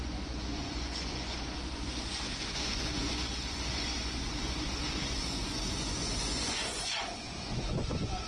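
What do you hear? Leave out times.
Robotic car-bumper punching and welding machine running: a steady low hum broken by repeated hisses of air.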